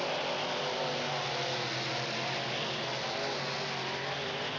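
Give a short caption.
Several dirt-track race car engines running hard at racing speed, a steady loud drone whose pitch keeps rising and falling.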